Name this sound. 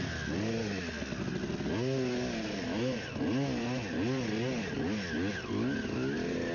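dirt bike engine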